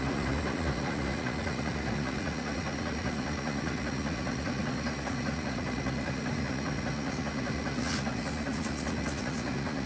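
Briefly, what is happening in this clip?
Steady low hum of workshop machinery, even and unchanging.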